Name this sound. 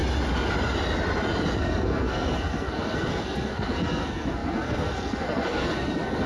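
train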